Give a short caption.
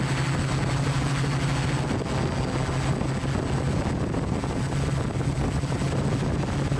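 Quadcopter's electric motors and propellers buzzing steadily, picked up by the camera on board. The motor pitch wavers and shifts several times as the motor speed changes.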